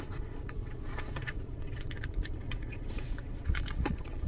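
Paper bag rustling and crinkling with small clicks and taps as hands dig through it for a plastic dipping-sauce cup, with a louder crackle near the end as the cup is handled.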